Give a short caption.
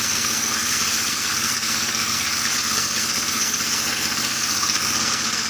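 Band sawmill running steadily while its blade rips a log of albasia wood lengthways: an even, unbroken machine sound with a hiss of cutting over it.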